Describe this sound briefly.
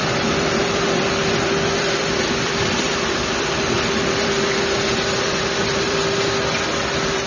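S1000-R CNC wide belt sander running steadily while sanding rubber strips.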